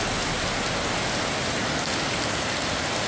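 Steady, even background hiss with no distinct knocks, tones or rhythm.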